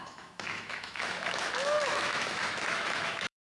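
Applause: many hands clapping, cut off abruptly near the end.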